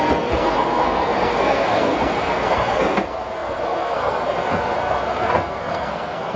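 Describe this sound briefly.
Hankai Tramway 1001-series low-floor tram running by on its track.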